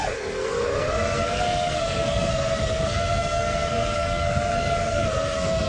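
FPV quadcopter's motors and propellers whining, several close pitches sounding together. They rise briefly at the start, drop about half a second in as the throttle eases, then hold steady, over a low rush of wind noise.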